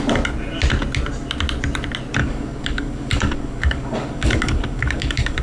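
Fast typing on an NK65 Entry Edition mechanical keyboard with lubed, filmed Durock L2 linear switches: a quick, uneven run of key clacks that starts just after the beginning.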